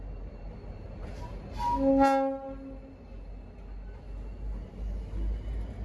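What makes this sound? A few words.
train horn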